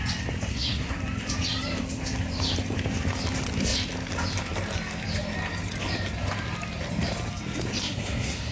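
Pet rats feeding from a dish: faint small clicks of chewing and scrabbling over a steady low hum, with several short, high chirps that fall in pitch, most of them in the first half.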